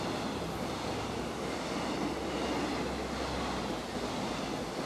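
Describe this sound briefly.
Electric-hauled container freight train passing at speed.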